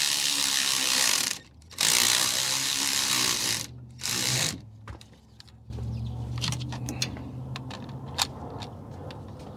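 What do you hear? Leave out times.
Hand-held power tool running in short bursts, driving in actuator mounting bolts.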